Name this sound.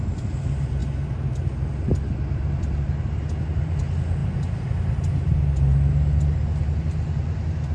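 diesel locomotive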